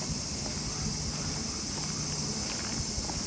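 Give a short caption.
Steady high-pitched chirring of insects, with soft footsteps of a person walking on asphalt.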